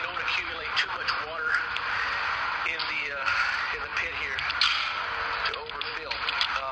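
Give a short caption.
Indistinct voices talking over the steady hiss of a pressure washer's water spray.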